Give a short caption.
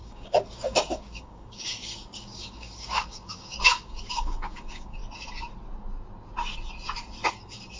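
Camping gear being handled and lifted out of a steel Stanley lunch box.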